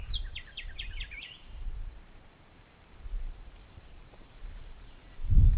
Hato Corozal, Casanare, Colombia - Màs aves